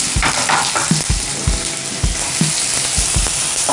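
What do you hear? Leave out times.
Chopped onions sizzling in hot oil in a non-stick kadai, with a spatula scraping and tapping against the pan in irregular strokes as they are stirred.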